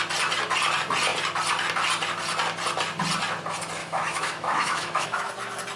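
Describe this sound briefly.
Hand plane shaving the handle of a wooden spoon in many quick repeated strokes, each a short scraping swish as a shaving comes off the wood.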